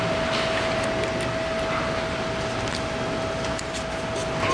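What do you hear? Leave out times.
A steady hum over even background noise, with a few sharp clicks.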